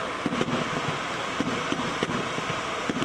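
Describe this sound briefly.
Fireworks display.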